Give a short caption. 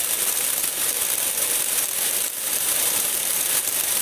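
Lego Technic plastic gear train of an eight-speed gearbox turned by an electric motor, running with a steady whirring clatter of meshing gears.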